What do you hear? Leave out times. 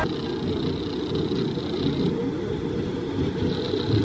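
Muffled, steady low rumble of a suspended powered roller coaster train running along its steel track, with almost no high end to the sound.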